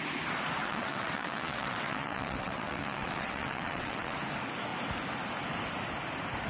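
Fast mountain stream rushing over rocks, a steady, even rush of water that cuts off abruptly near the end.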